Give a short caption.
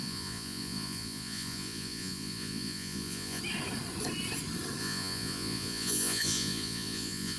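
A steady high insect drone, with scattered sharp clicks and light rattles through it.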